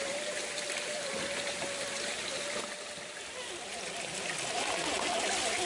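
Running water with the steady whine of an RC crawler truck's electric motor; the whine fades out midway and returns higher in pitch about five seconds in, with one sharp knock.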